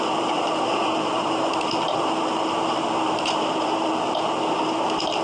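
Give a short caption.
Computer mouse button clicks picked up by the desk microphone, single clicks and quick double-clicks opening folders, over a steady microphone hiss with a faint low hum.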